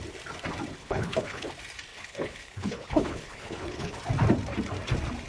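Small waves slapping irregularly against the hull of an anchored boat, a run of uneven splashes and knocks.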